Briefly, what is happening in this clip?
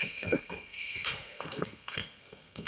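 Plastic paint palette being handled, giving scattered clicks and crinkles.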